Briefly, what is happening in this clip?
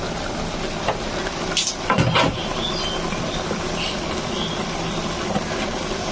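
Masala-coated taro sautéing in an aluminium pot on a stove: a steady hiss of cooking.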